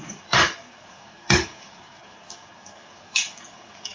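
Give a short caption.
An egg being cracked on the rim of a bowl.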